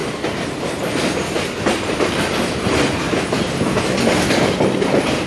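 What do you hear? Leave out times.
Railway carriage running along the track, a steady rumble and hiss with the wheels clicking sharply over rail joints.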